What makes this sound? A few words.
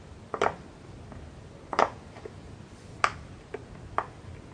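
pop-it toy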